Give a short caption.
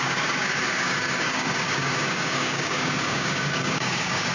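Horizontal band sawmill running and its blade cutting lengthwise through a large log.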